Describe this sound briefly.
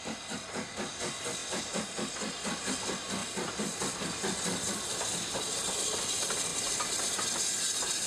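BR Standard Class 7 two-cylinder Pacific steam locomotive No. 70000 Britannia working a train, its rhythmic exhaust beats growing steadily louder as it approaches.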